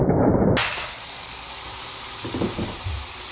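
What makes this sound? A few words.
toy train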